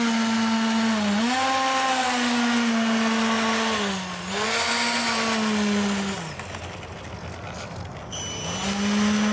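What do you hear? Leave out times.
Electric motor and propeller of a radio-controlled foam model plane taxiing. Its whine rises and falls in pitch again and again as the throttle is opened and eased, dropping away briefly between bursts.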